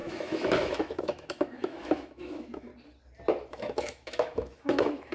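Small items and containers being handled and set down: scattered sharp clicks and knocks, with a rustling hiss in the first second.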